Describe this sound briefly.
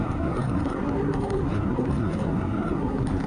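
Steady road noise inside a car driving at highway speed: tyres on pavement and the engine running, with a low steady hum.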